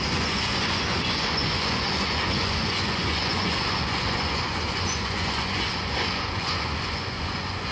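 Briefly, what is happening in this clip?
Freight train of covered hopper wagons rolling past on the rails.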